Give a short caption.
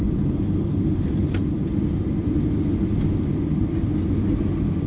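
Steady cabin noise of an Airbus A320 in flight, heard from a window seat: an even low rumble of the engines and the air rushing past the fuselage.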